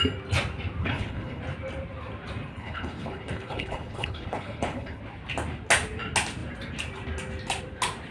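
Scattered sharp clicks and crackles of crisp pani puri shells being poked open by fingers, with a spoon tapping and scraping small ceramic bowls while the puris are filled. A few clicks ring briefly.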